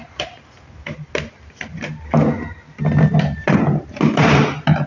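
Hard plastic clicks, knocks and short scrapes as a wired electrical socket faceplate is handled and pushed onto a plastic surface-mount box, getting busier and louder in the second half.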